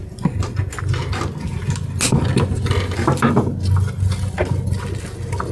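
Scattered sharp clicks and light knocks of cherry tomato clusters being cut from the plant and handled, the sharpest click about two seconds in.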